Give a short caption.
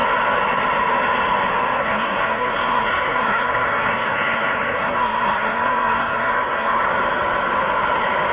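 Steady background hiss with several faint steady high tones running through it and no distinct sounds standing out.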